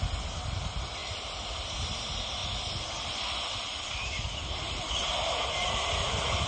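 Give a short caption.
Lion Energy Safari UT 1300 lithium iron phosphate RV battery venting through bullet holes: a steady hiss of gas and smoke escaping from its punctured cells, as they release their stored energy as heat.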